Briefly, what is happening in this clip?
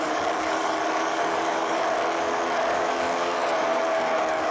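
Suzuki RMX250S single-cylinder two-stroke engine running at steady cruising revs while the bike rides along, heard from the handlebar with wind and road rush.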